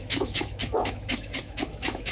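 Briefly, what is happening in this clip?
Scales being scraped off a large carp with a blade.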